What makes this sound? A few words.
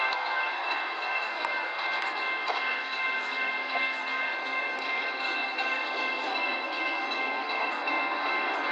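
crossing bell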